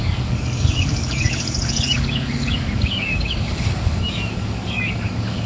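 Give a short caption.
Birds chirping.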